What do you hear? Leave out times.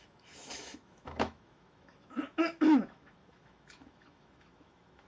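A person eating jjajangmyeon (black bean noodles).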